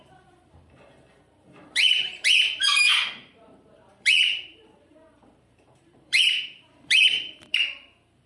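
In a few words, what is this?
cockatiel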